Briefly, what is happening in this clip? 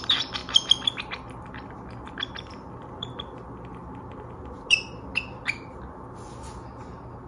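Baby cockatiel begging for food.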